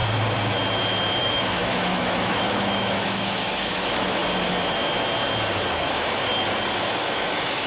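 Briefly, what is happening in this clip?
Cordless electric air inflator running steadily: a rush of air with a steady high whine, pumping up the tube of an inflatable boat.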